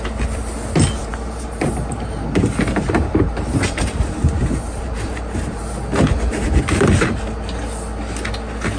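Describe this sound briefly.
Plastic running-board step being handled and fitted onto the aluminum board: scattered light knocks and rubbing.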